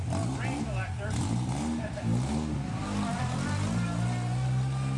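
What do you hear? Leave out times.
Nissan 200SX engine running loud through a straight vertical exhaust stack (a "fart cannon") poking up through the hood.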